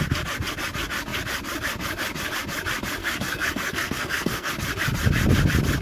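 A steel body file rasps back and forth across the cast-iron mating face of an exhaust manifold in fast, even strokes. The work is flattening a rusty, pitted face so the manifold will seal.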